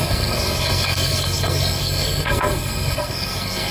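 A few sharp metal clinks of a hand tool working bolts on a small diesel engine, the loudest about two and a half seconds in, over a steady low hum and insects chirping.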